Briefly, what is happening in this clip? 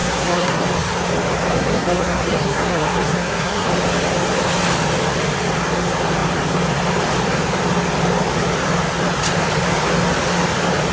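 Steady drone of a ferry's engines with a constant low hum, under the even rush of wind and sea passing the ship.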